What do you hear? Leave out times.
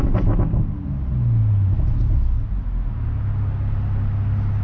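Toyota GR Supra's turbocharged 3.0-litre inline-six running through an HKS Hi-Power aftermarket exhaust. It cruises at steady revs.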